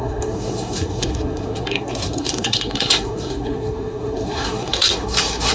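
Filefish skin being peeled off by hand: faint soft tearing and crackling, with one sharp click about four and a half seconds in.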